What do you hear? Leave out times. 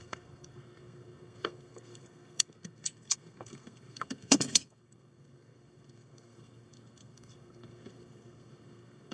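Small clicks and light rattles of a plastic wiring-harness connector, its wires and a pair of pliers being handled as a crimped terminal pin is pushed into the connector.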